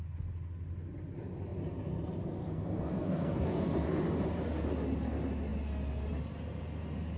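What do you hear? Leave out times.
Heavy diesel equipment running close by: a wheel loader's engine revs up and down as it works its bucket, over the steady running of a rear-loader garbage truck.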